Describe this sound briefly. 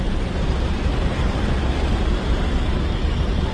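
Motorcycle engine running with a steady low rumble amid city street traffic.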